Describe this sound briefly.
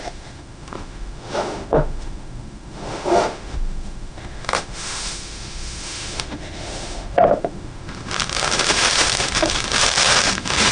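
Packaging being handled: plastic wrapping crinkles and rustles in two longer stretches, between sharp knocks of the cardboard box and its contents being set down on a wooden table.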